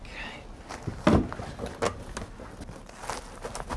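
Hands working a foil-jacketed insulated flex duct onto a metal duct fitting: crinkling and rustling of the foil jacket with scattered knocks, the loudest thump about a second in.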